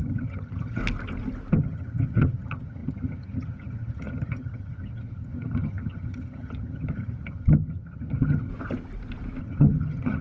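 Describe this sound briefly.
Sea kayak hull moving through choppy water, with a steady wash of water along the sides. Irregular sharp slaps come as waves and spray hit the bow.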